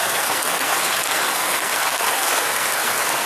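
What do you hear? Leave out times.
Steady rain: an even hiss of falling drops with a few sharper drip clicks.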